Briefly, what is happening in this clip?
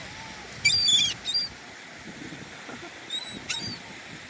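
A flock of gulls calling overhead.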